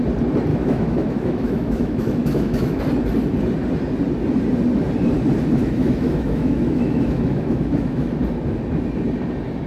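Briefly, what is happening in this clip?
Express train's passenger coaches rolling past as the train pulls out, their wheels rumbling steadily on the rails with a clickety-clack over the rail joints. The sound grows slowly louder as the train gathers speed.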